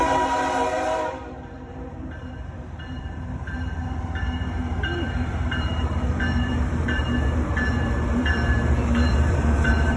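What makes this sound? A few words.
freight train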